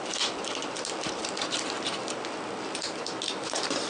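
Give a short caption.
Packing tape on a cardboard box being picked at and peeled back by hand: irregular scratching, crackling and sharp clicks.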